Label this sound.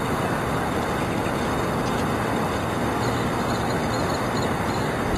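ambient noise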